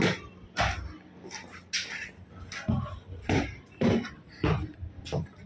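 Footsteps in hard-soled leather shoes walking on a concrete floor, a sharp step roughly every half second.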